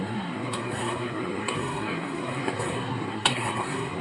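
Thick milk-based curry gravy bubbling in a metal wok while a metal spatula stirs it, clicking against the pan a few times.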